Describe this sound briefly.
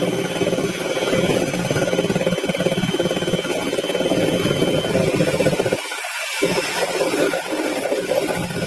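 Electric hand mixer's motor running steadily at speed, its twin wire beaters whipping egg whites in a glass bowl, with a low hum and a high whine.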